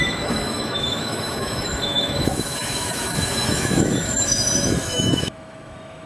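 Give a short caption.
Westbahn Stadler KISS double-deck electric train rolling slowly through the station, its wheels and brakes squealing in several high, steady tones over a rumble.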